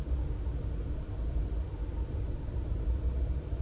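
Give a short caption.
Steady low outdoor rumble.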